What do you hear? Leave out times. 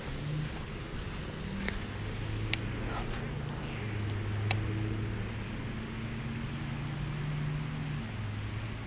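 A motor humming in the background, its pitch shifting up and down in steps.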